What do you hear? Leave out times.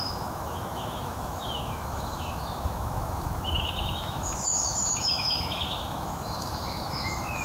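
Woodland songbirds singing.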